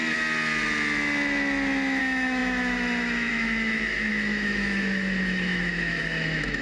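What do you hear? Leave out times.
Motorcycle engine on a full-throttle drag-strip run.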